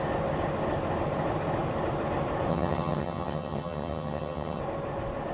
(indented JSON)
{
  "title": "Gare de Tunis, Rue Ali Darghouth, Tunis, Tunisie - Tunis Gare Barcelone",
  "date": "2017-06-17 15:00:00",
  "description": "Tunis\nGare Barcelone\nAmbiance",
  "latitude": "36.80",
  "longitude": "10.18",
  "altitude": "8",
  "timezone": "Africa/Tunis"
}